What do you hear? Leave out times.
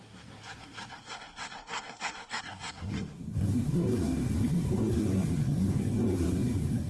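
Car engine starting and revving.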